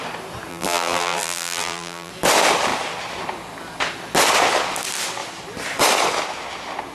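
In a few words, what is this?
explosion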